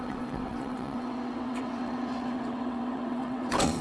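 A steady low hum over faint shop room noise, with a short sharp clatter just before the end.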